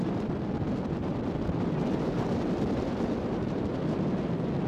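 Steady wind rumble on the microphone aboard a moving ferry, mixed with the ferry's running noise as it moves through the water.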